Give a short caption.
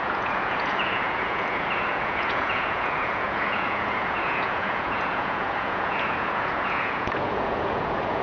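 Steady hiss of a trail camera's recording.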